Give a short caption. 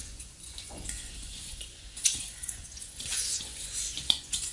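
Wet squishing and sticky clicks of fingers mixing rice with chicken curry in a stainless steel bowl, along with the smacking and chewing sounds of eating by hand.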